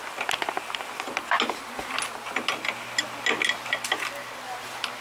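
Irregular metallic clicks and clinks of a hand wrench working on the chain drive and sprockets of a CLAAS Rollant 46 round baler, with the sharpest knocks about a second in and again near the middle.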